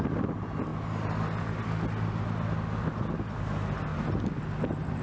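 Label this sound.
car engine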